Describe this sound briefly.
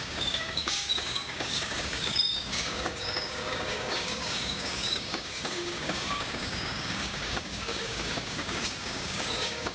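Loaded freight train of covered hopper cars rolling past at speed: a steady loud rumble of steel wheels on rail, with clacking over rail joints and short intermittent wheel squeals.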